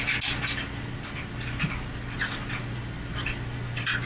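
Eurocrane 500 camera crane moving slowly, running quietly apart from about ten faint, irregular clicks and ticks from its parts.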